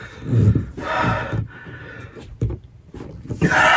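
A man breathing hard through his open mouth against the burn of extremely hot chili jerky. There is a heavy breath about half a second in and a louder, hissing breath near the end.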